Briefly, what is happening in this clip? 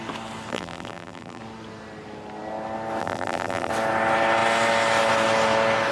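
A passing engine.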